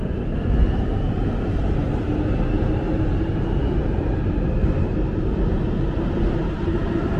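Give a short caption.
London Underground Jubilee line train (1996 stock) pulling out of the platform.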